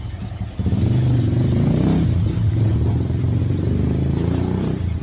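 A motor vehicle engine runs steadily close by, its pitch wavering a little, with a brief drop in level about a second in.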